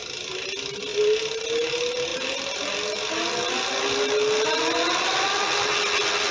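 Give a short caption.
Nishiro e-bike's electric motor driving the wheel up to its top speed of about 37.7 km/h.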